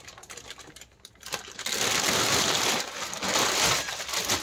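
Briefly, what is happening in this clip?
Thin clear plastic bag crinkling and rustling as it is pulled off a 1:10 scale RC car.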